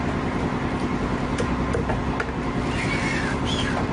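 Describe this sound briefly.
Meat cleaver chopping through chicken on a wooden stump chopping block.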